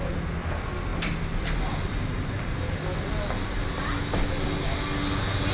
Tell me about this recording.
walking on the Road, Traffic Sound